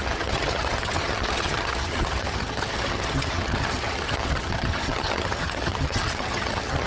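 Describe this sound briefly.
Heavy rain falling, a dense steady hiss dotted with many sharp close drop hits and dull low thuds.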